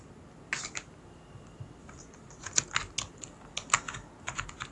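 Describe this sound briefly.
Computer keyboard keys and mouse buttons clicking sporadically and faintly, in irregular single taps and short clusters.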